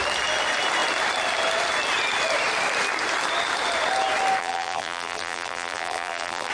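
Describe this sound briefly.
Large audience applauding steadily, with voices calling out over the clapping.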